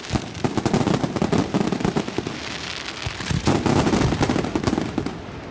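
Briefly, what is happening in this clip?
San Severo-style daytime fireworks battery (batteria sanseverese): a dense, continuous run of loud bangs and crackles from bursting shells and firecrackers. It comes in long waves.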